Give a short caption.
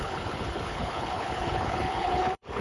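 Mercury outboard motor running steadily at towing speed, with wind and rushing water.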